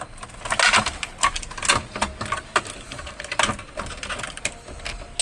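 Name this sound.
clicks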